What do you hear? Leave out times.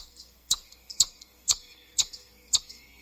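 A small squirrel's alarm call.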